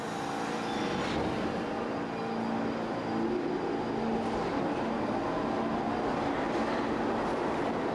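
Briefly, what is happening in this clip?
R46 subway train pulling out of an underground station.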